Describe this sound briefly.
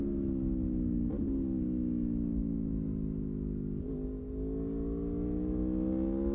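Aprilia Tuono V4 1100 Factory's V4 engine heard onboard while riding.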